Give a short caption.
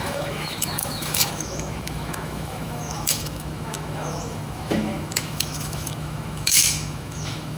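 Small sharp clicks and taps as a wristwatch is handled.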